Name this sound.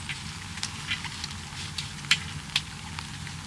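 turkey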